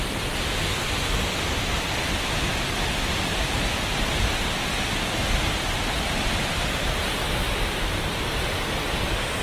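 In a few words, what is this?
waterfall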